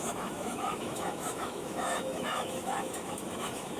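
Labrador dog panting with its mouth open, a run of short, quick breaths.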